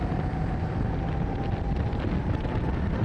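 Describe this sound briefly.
Go-kart heard from the driver's seat, its engine pitch dropping going into corners and climbing again on the straights several times. Rumble and wind noise on the microphone run underneath.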